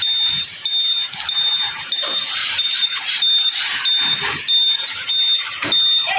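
Reversing alarm on an LPG tanker lorry, sounding a steady run of high-pitched beeps, a little under two a second.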